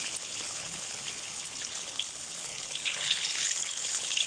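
Battered banana fritters deep-frying in hot oil in a wok: a steady sizzle with scattered crackles, and a few sharper clicks in the second half.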